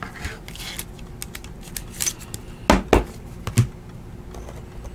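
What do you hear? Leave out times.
Trading cards and rigid plastic top loaders being handled on a table: scattered light clicks and taps of plastic.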